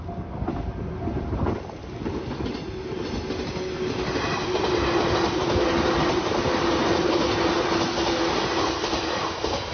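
The JR West 117-series conversion train 'WEST EXPRESS Ginga' passing close by: its wheels clack over rail joints and its traction motors hum a steady whine. The sound builds as the train nears, is loudest as the cars go past about halfway in, and fades near the end.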